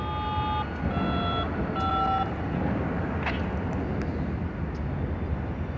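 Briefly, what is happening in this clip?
Diesel locomotives running in a rail yard, a steady low rumble.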